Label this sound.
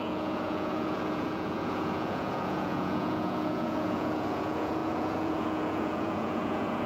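motor grader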